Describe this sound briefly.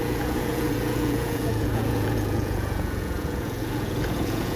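Motorcycle engine running while the bike is ridden through traffic, its note rising and falling a few times with speed, over the steady noise of the road and nearby cars.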